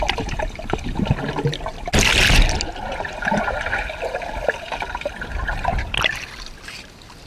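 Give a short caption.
Swimming-pool water splashing, sloshing and gurgling right at a GoPro as it goes under and back above the surface.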